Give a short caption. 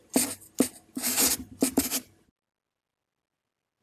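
Quick scratching strokes in three bursts of several strokes each.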